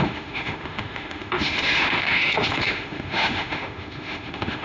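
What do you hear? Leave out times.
Pages of a picture book being turned and handled.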